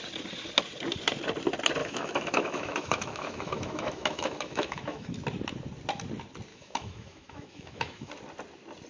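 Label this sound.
hoverboard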